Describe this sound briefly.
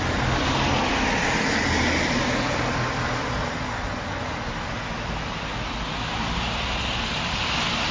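Outdoor street noise.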